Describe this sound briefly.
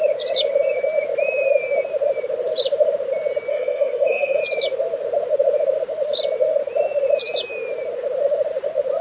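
Black grouse lek: a continuous bubbling, rolling chorus of displaying blackcock.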